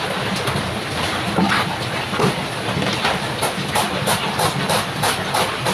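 Banana tree trunk being cut into slices: a quick, irregular run of crisp cuts and snaps, coming faster in the second half, with the loudest knock about two seconds in.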